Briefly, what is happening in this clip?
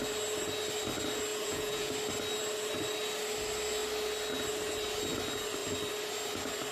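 Electric hand mixer running steadily, its beaters whipping egg whites in a plastic bowl: a constant motor whine over a whirring hiss.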